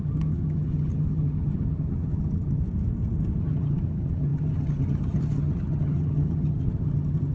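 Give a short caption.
Steady low rumble of an Airbus A330-300 taxiing, heard inside the cabin: its engines running at taxi power and its wheels rolling on the taxiway.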